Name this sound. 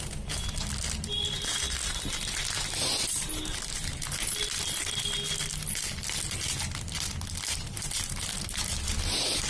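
plastic bag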